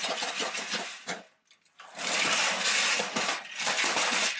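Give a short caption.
Brass cartridge cases rattling and clinking in a hard-plastic shell sorter tray shaken inside a five-gallon bucket, so that the smaller cases fall through its grooves. Scattered clinks come first.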